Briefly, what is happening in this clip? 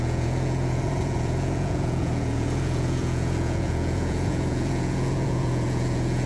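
18 hp twin-cylinder engine of an LT1650 riding lawn tractor running steadily just after a cold start, with the mower blades not yet engaged.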